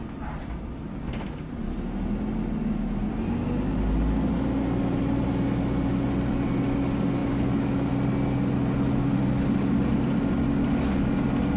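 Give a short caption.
Dennis Dart SLF bus's cooling fan whining steadily over the engine and road noise, heard from inside the saloon.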